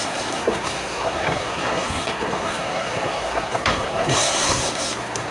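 Fishing reel being cranked to bring in a hooked fish: a faint steady gear whine with a few sharp clicks.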